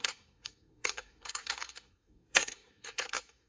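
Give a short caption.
A pair of deer antlers rattled together.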